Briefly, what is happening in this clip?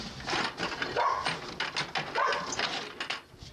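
A dog barking repeatedly in short bouts, with a few sharp knocks between the barks.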